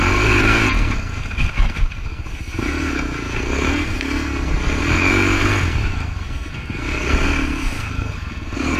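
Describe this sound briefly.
Suzuki DR-Z400E dirt bike's single-cylinder four-stroke engine, heard close up as it is ridden over rough trail, revving up and dropping back again and again with the throttle.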